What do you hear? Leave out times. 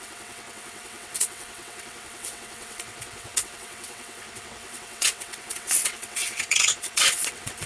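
Kitchen knife chopping bell pepper on a plastic cutting board.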